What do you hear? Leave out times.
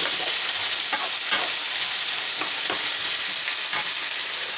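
Sliced vegetables sizzling in hot oil in a frying pan, stir-fried with a wooden spatula that knocks and scrapes against the pan again and again.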